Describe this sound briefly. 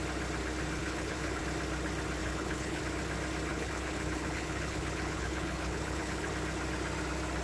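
Lada Xray's 1.6-litre VAZ-21129 sixteen-valve four-cylinder engine idling with a steady, even knock, heard close up under the open bonnet; the owner does not know its cause or how dangerous it is.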